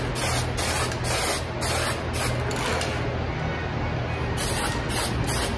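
Aerosol can of cherry-red wood toner spraying in a quick series of short hissing bursts, with a pause of about a second and a half about halfway through. Each burst mists toner past a loosely held card mask to blend the colour into the wood finish.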